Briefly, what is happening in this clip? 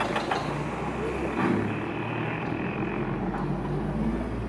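Stadium crowd applause dying away.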